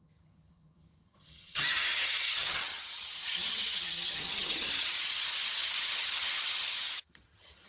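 Compressed air hissing loudly out of a pressure-pot sandblaster, starting about two seconds in and cut off sharply after about five seconds, as when a valve is snapped shut.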